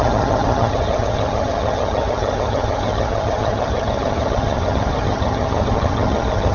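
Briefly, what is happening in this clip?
A Cummins N14 inline-six diesel is cold-started.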